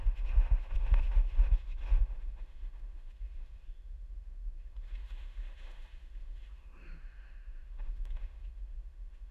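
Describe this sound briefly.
Water sloshing and splashing around a fishing kayak.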